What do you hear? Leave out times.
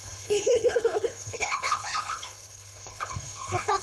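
A boy laughing in several bursts.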